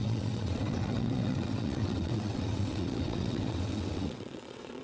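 Mini portable washing machine running a wash: a steady motor hum under the sloshing churn of soapy water in the tub. The sound drops to a quieter level about four seconds in.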